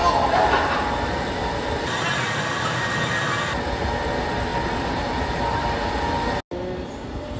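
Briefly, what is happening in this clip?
Subway station ambience.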